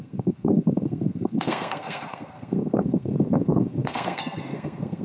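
Two 9mm pistol shots from a Smith & Wesson SD9VE, about two and a half seconds apart, each with a trailing echo. Wind buffets the microphone throughout.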